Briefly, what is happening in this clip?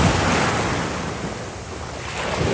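Sea surf washing onto a beach.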